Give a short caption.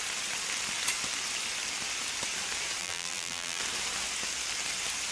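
Pork belly sizzling steadily on a hot grill plate, with a few short sharp clicks of metal tongs and scissors handling and cutting the meat.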